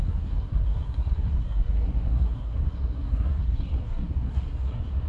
Sound effects > Natural elements and explosions
atmospheric sounds of the park, cars driving in the background, birds singing, people talking, foliage rustling , the park in the summer
vehicles, people, background-sound, birds, park